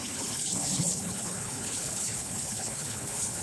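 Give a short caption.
Water-cooled diamond core drill boring a core sample out of a concrete column: a steady, loud wet grinding hiss.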